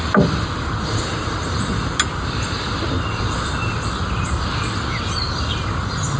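Outdoor background with faint bird chirps, broken about half a second in by one sharp knock and, a couple of seconds later, a faint click.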